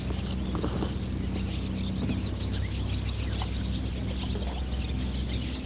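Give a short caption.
Birds chirping and calling: many short, scattered chirps over a faint low steady hum, with a few soft clicks.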